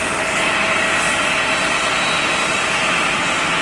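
Jet airliner engines running, a steady rushing noise with a faint, even whine over it.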